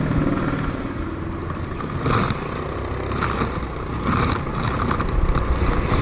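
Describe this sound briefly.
A motor scooter riding along a wet road, its engine and tyre noise heard through an action camera's waterproof case, with passing traffic.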